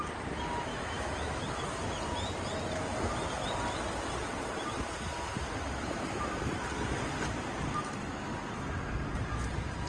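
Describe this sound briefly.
Outdoor street ambience of steady road traffic.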